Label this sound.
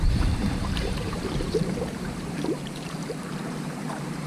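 wind and waves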